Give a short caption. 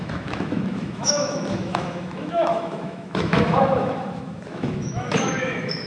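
Indoor basketball game sounds: a basketball bouncing on a hardwood court, repeated sharp thuds from the ball and feet, and brief high squeaks from sneakers. Players shout to each other throughout.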